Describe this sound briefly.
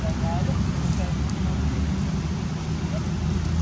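Steady low rumble of road traffic with indistinct voices in the background.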